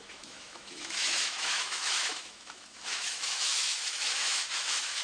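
Plastic bags rustling and crinkling as they are handled, in two long loud bursts, the second starting about three seconds in.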